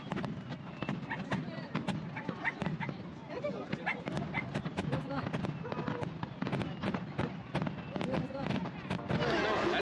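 Aerial fireworks display: shells bursting overhead in a rapid, irregular run of sharp bangs and crackles, several a second.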